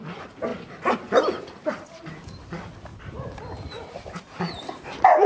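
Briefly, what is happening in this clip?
Dog barking hard and repeatedly, worked up in bite training.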